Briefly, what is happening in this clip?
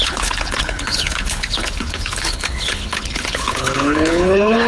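Chickens pecking rapidly at a feed dish, a quick patter of sharp clicks with a brief cluck, after a few short chirps.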